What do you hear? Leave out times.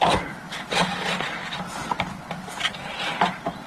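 Hands working the plastic drill chuck of a Drill Doctor drill sharpener as it is loosened and the drill taken out: a few light clicks and knocks with soft rubbing between them.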